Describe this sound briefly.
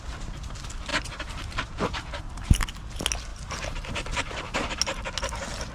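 Dogs panting close by, with scattered crunches and clicks of footsteps on a woodland path strewn with leaves and twigs.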